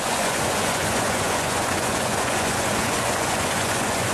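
A steady, even hiss of noise, fading in quickly at the very start and then holding level.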